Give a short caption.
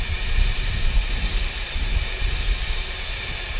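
Steam locomotive hissing steadily, steam escaping under pressure, over an uneven low rumble.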